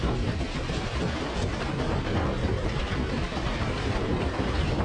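Wind buffeting an action-camera microphone as a low, steady rumble, over the wash of surf.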